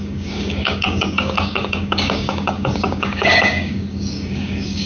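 Cat in heat giving a quick run of short chirping calls, about five a second, ending in a slightly longer call about three and a half seconds in.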